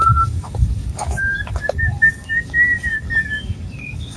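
High whistled notes: a short steady note, then about a second in a quick run of about a dozen short notes, some five a second, that climb slightly and sink back before stopping. Low rumbling runs underneath.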